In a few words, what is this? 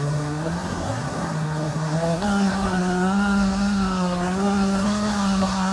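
engine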